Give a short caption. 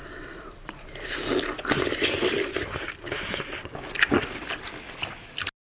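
Close-up biting into and chewing red jambu (rose apple), with several separate bites.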